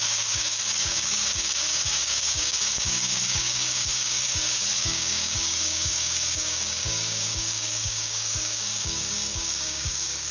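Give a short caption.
Oil sizzling in a hot wok as garlic and ginger fry.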